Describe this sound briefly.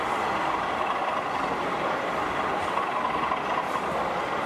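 Model diesel locomotive running along a model railway layout, giving a steady engine-like drone with train running noise.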